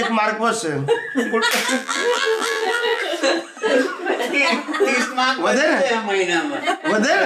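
A man talking, then breaking into laughter about one and a half seconds in and laughing through his words.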